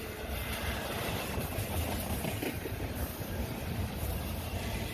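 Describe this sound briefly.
Union Pacific freight train cars rolling past close by.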